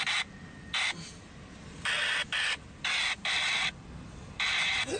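Double-stack intermodal freight train rolling past, heard from inside a car as a steady low rumble. Over it come about eight loud, hissing bursts, each under half a second, at uneven intervals.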